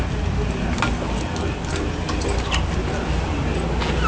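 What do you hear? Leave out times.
Budgerigars chirping faintly.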